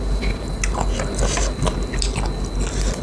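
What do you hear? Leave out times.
Close chewing and biting of chicken feet and chicken carcass pieces in coconut curry, picked up on a clip-on mic: wet mouth sounds with irregular sharp crackling clicks as cartilage and bone are crunched. A faint steady high whine sits underneath.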